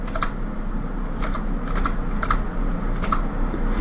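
A handful of light computer keyboard key presses, some in quick pairs, as a spacing value is typed in.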